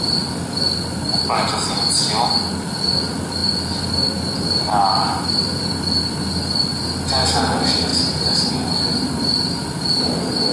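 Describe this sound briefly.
A cricket chirping in a steady, evenly pulsed high trill, with a few faint, brief murmurs now and then.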